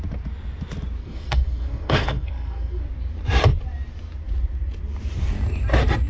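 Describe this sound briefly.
Sharp plastic knocks and clacks from an Alfa Romeo Arna's interior trim as the glovebox lid and dashboard panels are handled, about seven separate hits at uneven intervals.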